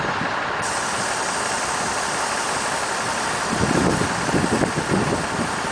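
Diesel engines of an FS ALn668 railcar idling while the train stands still, a steady running noise with louder, uneven rumbles from about three and a half seconds in.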